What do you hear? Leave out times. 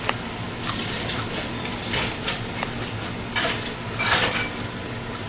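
Bull terrier licking peanut butter off its own foreleg: irregular wet licks and lip smacks, over a low steady hum.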